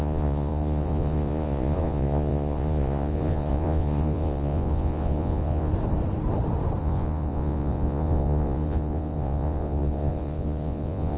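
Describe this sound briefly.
Wind buffeting the action-camera microphone while riding a mountain bike, over steady tyre noise on wet asphalt with a faint steady hum.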